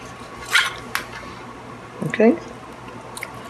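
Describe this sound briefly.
A kitchen knife slicing through raw chicken breast on a plastic cutting board, with a few sharp clicks of the blade against the board.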